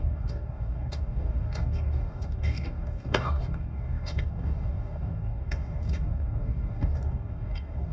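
A metal fork clicking and scraping against a ceramic dinner plate while someone eats, in scattered short clicks with the sharpest one about three seconds in, over a steady low hum.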